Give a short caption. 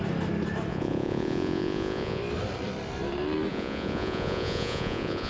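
Several dirt bike engines running together.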